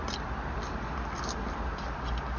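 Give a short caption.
Close-up chewing and biting of fried fish and french fries, with many small scattered mouth clicks and crunches, over a steady low hum.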